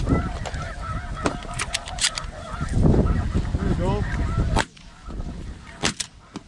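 Snow geese honking, then two shotgun shots about a second apart as the hunter fires from a Benelli shotgun.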